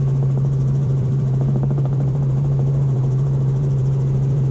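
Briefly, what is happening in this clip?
Helicopter in flight, heard from inside the cabin: a loud, steady drone of engine and rotor, dominated by a strong, even low hum.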